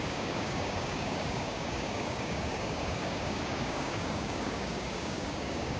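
Steady rush of a fast-flowing river running high. A brief whistle-like sound rises and falls near the end.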